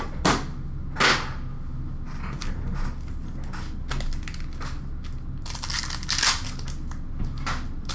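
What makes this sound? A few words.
card pack wrapper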